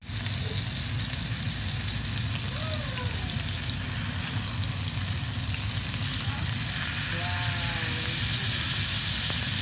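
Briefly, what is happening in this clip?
Steaks searing in hot oil in a cast iron skillet, sizzling steadily.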